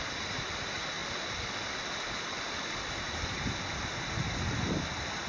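Mountain brook rushing over granite ledges in a small cascade, a steady, even roar of water.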